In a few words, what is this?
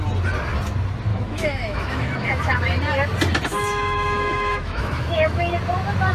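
car horn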